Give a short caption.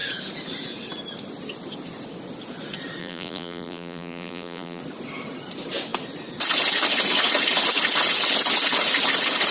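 A shovel scooping mud and water in a flooded ditch.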